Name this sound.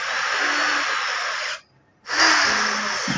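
power driver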